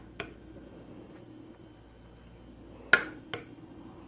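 A few short sharp clicks of a spoon against a bowl and plate as yogurt is scooped onto a pancake: two faint ones near the start and two louder ones about three seconds in, over quiet room tone.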